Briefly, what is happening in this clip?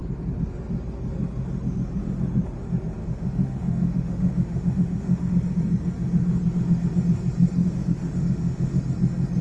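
Jet boat engine running steadily while under way, a constant low rumble.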